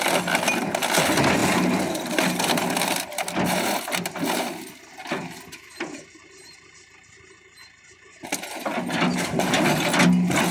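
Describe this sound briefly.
John Deere 410 backhoe's diesel engine running under load while its bucket crushes a rear projection TV, with repeated cracking, scraping and crashing of plastic and sheet metal.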